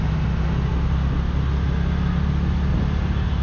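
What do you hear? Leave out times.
City road traffic heard from a moving scooter: a steady, loud low rumble of the ride.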